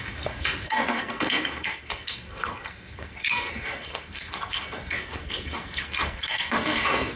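Metal spoons and chopsticks clinking and scraping against bowls and a metal tray at a meal, with eating noises: slurping soup and chewing.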